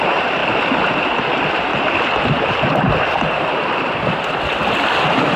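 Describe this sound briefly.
Rushing water of a river rapid running steadily around a canoe that is hung up on rocks.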